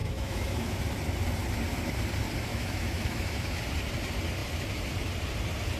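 Steady outdoor city-centre background noise: an even hiss over a low rumble that begins abruptly just after the start and then holds level.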